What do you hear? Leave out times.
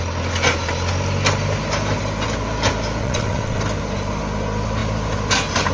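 JCB 3DX backhoe loader's diesel engine running under work, its note shifting several times as the machine drives and works its loader bucket. Occasional sharp metallic clanks.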